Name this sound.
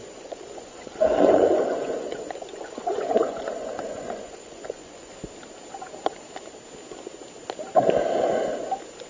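underwater bubbles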